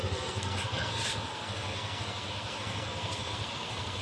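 An engine idling steadily: a low, pulsing hum that does not change, with one short scuff about a second in.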